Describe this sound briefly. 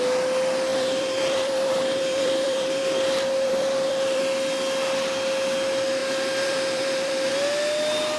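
Housen handheld bedding vacuum cleaner switched on.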